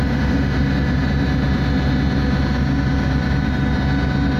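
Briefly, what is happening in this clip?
Survey ship's engines and deck machinery running steadily: a loud, even low drone with a few constant high whining tones on top.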